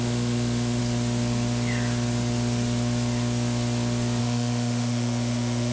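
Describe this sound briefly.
Steady electrical mains hum in the audio system, a low buzz with a ladder of higher overtones over a faint hiss, unchanging throughout.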